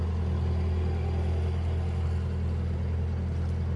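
Narrowboat diesel engine running steadily at cruising speed, a low even drone.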